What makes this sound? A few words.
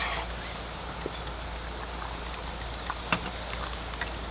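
pouring drink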